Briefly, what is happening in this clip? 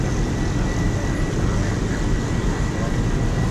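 Steady road-vehicle traffic noise: a constant low rumble with a hiss above it and no sudden events.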